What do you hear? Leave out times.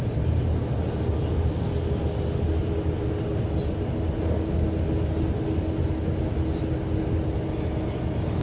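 Steady low rumble of a moving vehicle heard from inside as it travels.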